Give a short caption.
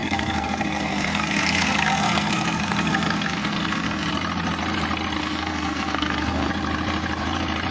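Mahindra Arjun tractor's diesel engine running steadily while pulling a cultivator through tilled soil.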